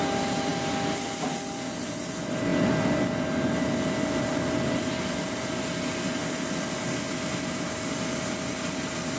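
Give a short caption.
Mazak Space Gear 48 CNC laser cutting sheet metal: a steady loud hiss with a constant machine hum of several steady tones.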